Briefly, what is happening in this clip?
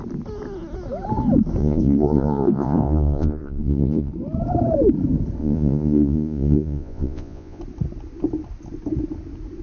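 Underwater sound of a swimmer and the water around a handheld camera: a splash as it goes under.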